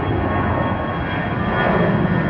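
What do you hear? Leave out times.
Airbus A319-100 jet engines at takeoff climb power as the airliner passes low overhead: a steady rumble with a high whine, growing louder.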